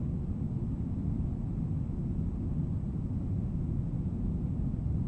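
Steady low rumble of a fast-flowing river running over rapids.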